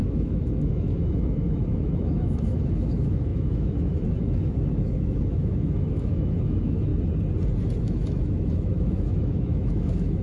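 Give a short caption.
Airbus A321's CFM56 jet engines at takeoff thrust, heard inside the cabin over the wing: a loud, steady rumble through the takeoff roll and lift-off.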